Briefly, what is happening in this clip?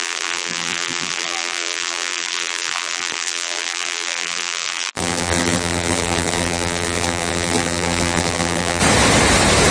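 Heavy rain falling in a steady hiss.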